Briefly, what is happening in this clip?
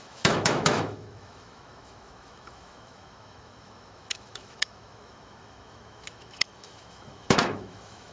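Sharp clicks and knocks from hand tools and wire being handled during electrical wiring work.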